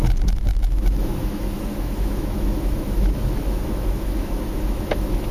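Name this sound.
car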